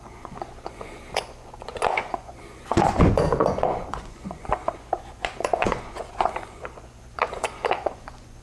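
Small metal clicks and clinks of a hex nut and washers on a bolt being threaded by hand through a lawn-aerator wheel hub, with the wheel being handled and turned on the workbench. A busier stretch of handling noise comes about three seconds in.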